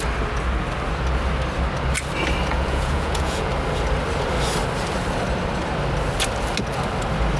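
A few short sharp clicks and rattles as the plastic wiring-harness connectors are worked loose from the back of the factory head unit, over a steady low rumble.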